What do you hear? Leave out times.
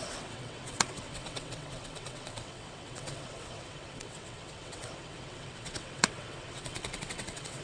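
Small scissors snipping stray wool fibres off a needle-felted figure.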